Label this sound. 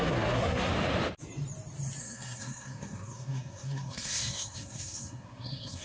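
ambient noise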